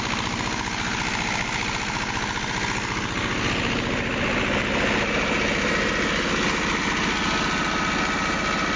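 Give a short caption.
Two-cylinder diesel engine running steadily as a generator set, with an even, continuous firing beat.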